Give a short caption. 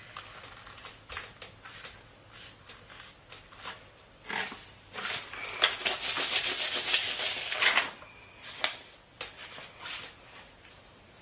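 Hand work at a gel-printing table: two long stretches of fast, rasping rubbing, with shorter rubs, light knocks and handling noise between them.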